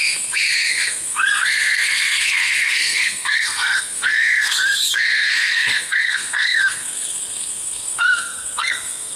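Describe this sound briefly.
Young olive baboon screaming over and over in high, wavering shrieks, apparently while being punished by an older male.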